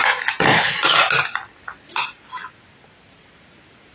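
Steel spoon clinking and scraping against a stainless steel bowl while stirring a grated carrot and beetroot salad: a quick run of sharp clinks over the first two and a half seconds.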